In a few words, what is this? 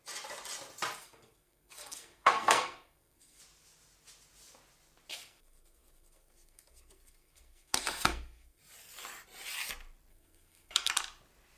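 hand saw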